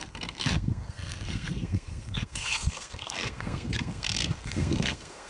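A blue plastic calf sled shoved and scraped about by a Dexter cow's nose and mouth, giving a run of irregular rubbing and scraping noises, with the loudest bursts about a third of the way in and again past the middle.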